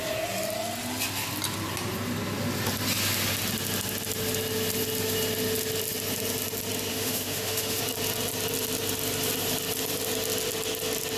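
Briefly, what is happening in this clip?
Drum coffee roaster running with a steady machine hum and scattered clicks.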